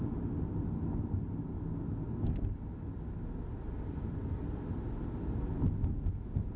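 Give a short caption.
Road noise inside a moving car: a steady low rumble of engine and tyres, with occasional creaks and short clicks from the cabin.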